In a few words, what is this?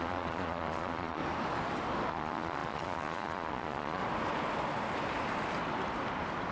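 traffic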